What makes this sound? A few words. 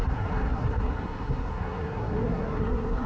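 dog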